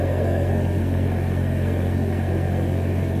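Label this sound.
engine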